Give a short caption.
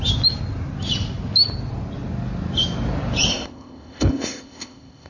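Baby otter chirping.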